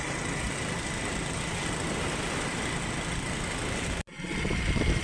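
Motorcycle riding along a road: the engine running steadily under wind noise on the microphone. A sudden cut about three and a half seconds in brings a louder, deeper stretch of the same riding sound.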